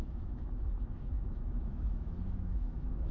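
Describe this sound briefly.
Car driving at steady speed: a loud, constant low rumble of road and engine noise, with a faint engine hum that comes and goes.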